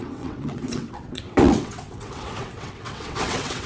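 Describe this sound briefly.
Eating sounds at a dinner table.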